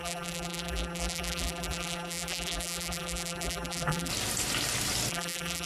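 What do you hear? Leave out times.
Breaded mushrooms deep-frying in hot oil in a deep pot: a steady sizzle.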